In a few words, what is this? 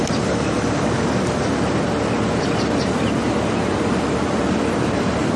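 outdoor ambience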